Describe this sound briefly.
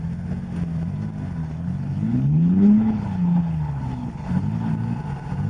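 Off-road SUV engine revving up and down again and again as it crawls along a rough trail.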